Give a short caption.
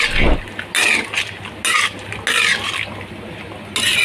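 Metal slotted spatula stirring and scraping boiled black chickpeas around a wok, in irregular strokes.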